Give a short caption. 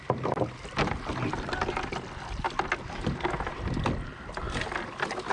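Wet cast net being hauled up out of shallow water, water splashing and dripping off the mesh, with many quick clicks and knocks as it is handled.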